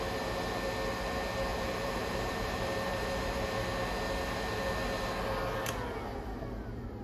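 Electric heat gun blowing steadily with a whining hum while it shrinks heat-shrink tubing over a soldered wire. About five and a half seconds in it is switched off with a click and its fan winds down, the whine falling in pitch.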